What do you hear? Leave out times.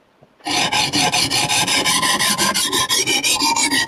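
A CBN sharpening stone on a KosiM guided-rod sharpener is stroked rapidly back and forth along the edge of a dull VG-10 steel knife, a steady scraping of abrasive on steel.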